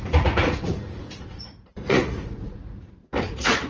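Clunks and rattles of a mountain bike being handled and moved about, in three short bursts, each cut off abruptly. The loudest is a sharp clank about three and a half seconds in.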